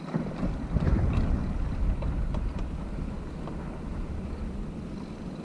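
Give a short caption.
Bicycle rolling along a paved road: tyre and road rumble with wind on the action-camera microphone.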